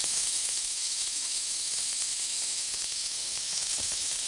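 Food sizzling on a countertop grill: a faint, steady crackling hiss.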